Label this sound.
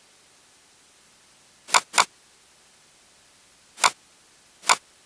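mouse click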